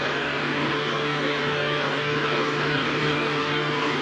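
Pak Air 14-inch exhaust fan, fitted with a 12-volt DC motor and run from a battery, spinning at full speed. It gives a steady low motor hum with a couple of even tones over the rush of air from the blades.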